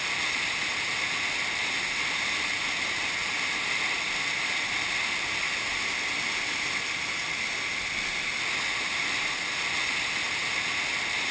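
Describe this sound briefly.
River rapids pouring through a rocky chute.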